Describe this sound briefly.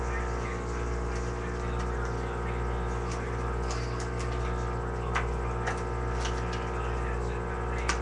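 Steady electrical hum with a few light clicks from a playing card being handled and flicked.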